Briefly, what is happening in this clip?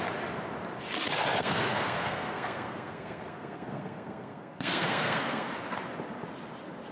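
Display-grade (1.3G) aerial firework shells bursting in a steady sequence.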